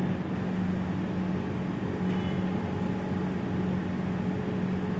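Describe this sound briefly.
Table tennis ball clicking sharply off paddles.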